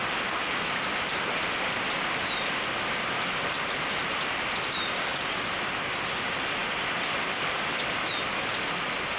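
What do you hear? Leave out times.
Steady rain on a tin roof: a dense, even patter with an occasional louder drop hit.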